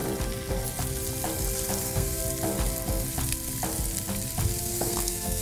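Sweet corn kernels with chilli powder and spices frying in a pan over a gas flame: a steady sizzle.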